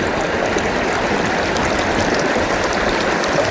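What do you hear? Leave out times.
Small channel of running water making a steady flowing rush, with a few light clicks.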